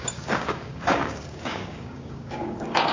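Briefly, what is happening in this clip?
Hand-work noises at the base of a wooden chicken coop frame: irregular scrapes and rustles.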